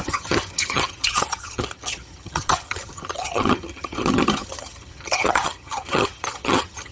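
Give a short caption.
A person biting and chewing hard shaved ice, in an unbroken run of crisp, irregular crunches.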